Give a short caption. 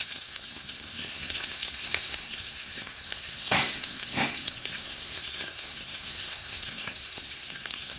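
Food frying and sizzling in a hot pan, a steady hiss, with a utensil stirring and now and then knocking or scraping against the pan.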